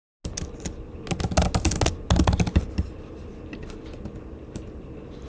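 Typing on a computer keyboard: a quick flurry of keystrokes over the first few seconds, then a few scattered clicks.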